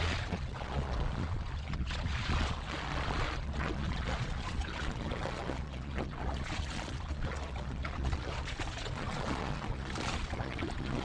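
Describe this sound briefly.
Strong wind buffeting the microphone at sea, a steady low rumble with gusts, over the wash of choppy water.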